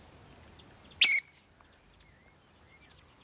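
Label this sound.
squeak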